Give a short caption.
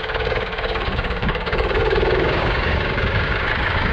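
An engine running steadily.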